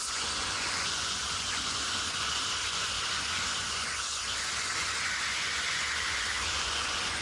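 Steady rushing hiss of wind over a kart driver's helmet camera at racing speed, with the kart's engine running underneath.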